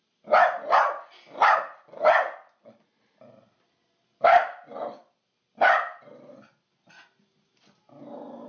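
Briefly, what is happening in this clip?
Dog barking loudly at its own reflection in a mirror, in volleys of two to four sharp barks with short pauses between: alarm barking at what it takes for an intruding dog.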